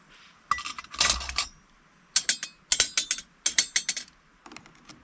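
Light metallic clinks and scrapes of Trangia 27 aluminium stove parts as a simmer ring is fitted over the alcohol burner to turn the flame down to a simmer. The clicks come in several quick clusters, starting about half a second in and petering out near the end.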